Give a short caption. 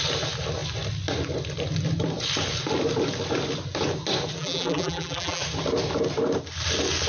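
Beaten eggs frying in a little oil in a pan, sizzling as a utensil stirs and breaks them into scrambled egg, with scattered clicks of the utensil against the pan.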